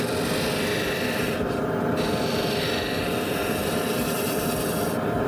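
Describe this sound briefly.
Wood lathe running with a 13 mm spindle gouge cutting into the spinning wood, a rasping hiss of shavings over the lathe's steady motor hum. The hiss breaks off briefly several times as the tool is lifted from the cut.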